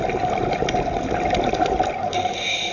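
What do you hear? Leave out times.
Scuba breathing heard underwater.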